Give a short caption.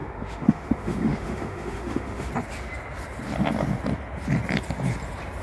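Two silver foxes, a kit and an adult, play-fighting.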